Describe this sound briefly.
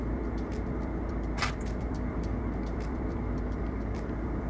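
Steady low rumbling noise.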